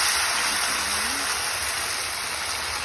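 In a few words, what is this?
frying food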